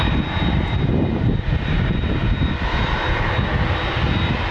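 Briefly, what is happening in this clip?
Airbus A300 freighter's twin jet engines running at taxi power: a steady high whine over a low, uneven rumble as the jet taxis.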